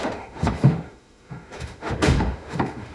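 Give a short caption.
Wood chisel being worked into oak by hand.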